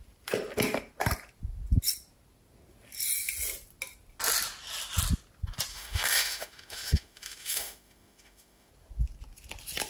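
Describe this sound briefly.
Hands handling small plastic containers of slime add-ins over trays of slime: clicks, taps and crackling in short bursts separated by pauses.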